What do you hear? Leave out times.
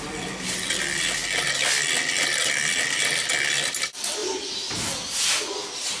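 Indistinct voices over background room noise.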